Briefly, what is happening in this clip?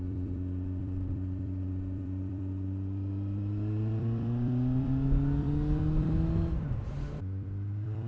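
Motorcycle engine running through a newly fitted Beowulf aftermarket exhaust can. It holds a steady pitch while cruising.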